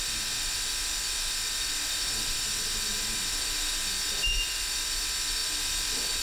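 Steady hiss of gas flowing through a gas pressure regulating station, with a brief high chirp and a soft bump about four and a half seconds in.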